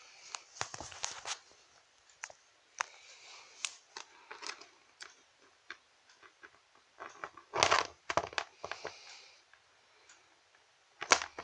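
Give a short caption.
Plastic toy figures handled by hand and moved against a toy castle playset.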